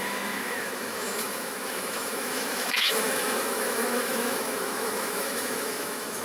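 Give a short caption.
Honeybees buzzing at a wooden hive entrance, with single bees flying close past in rising and falling hums over the colony's steady hum. A few sharp clicks or knocks cut through.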